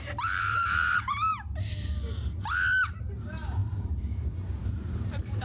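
Thrill-ride riders screaming: a long high scream about half a second in, a falling cry just after, and a second, shorter high scream around three seconds, with laughing voices and a steady low rumble underneath.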